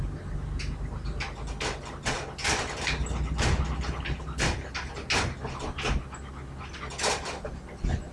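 Metal wire dog crate rattling in a handful of irregular clicks and clanks as puppies push and paw at it, with a puppy panting.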